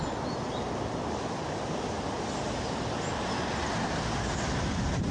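Steady outdoor background rumble with a few faint, high bird calls, and gusts of wind on the microphone near the end.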